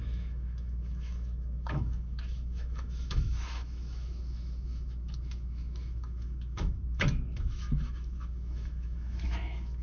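Ford F-150 front brake caliper being worked back into place over the bracket and new pads: scattered metal clicks, knocks and rubbing, with a small cluster of knocks about seven seconds in. A steady low hum runs underneath.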